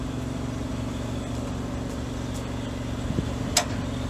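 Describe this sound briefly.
Engine idling steadily on a thermoplastic pavement-marking truck.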